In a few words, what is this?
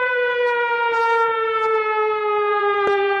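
siren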